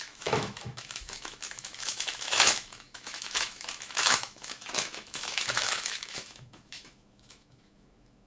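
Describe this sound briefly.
Foil wrapper of a Panini Prizm Choice trading-card pack crinkling and tearing as it is handled and ripped open, in a run of irregular rustles.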